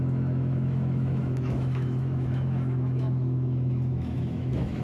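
Steady low drone of a city bus's engine and road noise, heard inside the passenger cabin while the bus drives along. The drone briefly wavers about four seconds in, then settles again.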